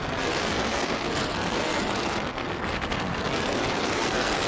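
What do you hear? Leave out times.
Strong wind buffeting the camera's microphone: loud, steady wind noise that hardly lets up.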